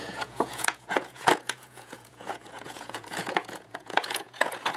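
Plastic blister and cardboard backing card of a Hot Wheels toy package crinkling and crackling as hands pull them apart, with irregular sharp clicks throughout.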